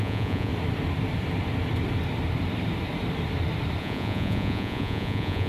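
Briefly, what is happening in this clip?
Steady engine and road noise heard from inside the cabin of a moving vehicle, a low even hum with no sudden events.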